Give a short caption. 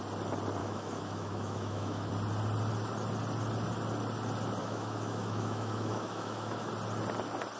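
Airboat engine and its big air propeller running steadily with a low drone and a rush of air.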